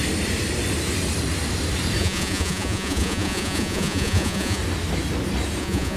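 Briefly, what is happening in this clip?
CSX train rolling past at close range, its cars clattering steadily over the rails with a high-pitched wheel squeal running through it.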